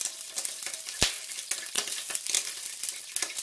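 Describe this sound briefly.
Oil with a little water in it sizzling and crackling in a wok over high heat as the water spits and boils off.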